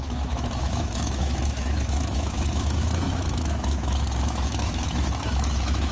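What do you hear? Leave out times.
1969 Camaro drag-race car's engine idling at the starting line: a loud, steady, deep rumble.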